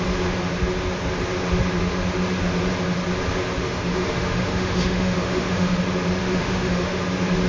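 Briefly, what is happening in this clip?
Steady mechanical hum with a constant low drone over an even hiss, as from a running household fan or similar appliance.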